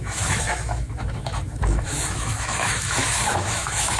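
Paper notebooks being handled and paged through: scattered rustling of pages and covers with light taps, and a soft low thump about two seconds in.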